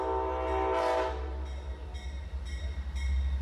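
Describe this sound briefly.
An Amtrak GE Genesis diesel locomotive sounds its multi-note horn as the passenger train passes close by, with a steady heavy rumble from the train.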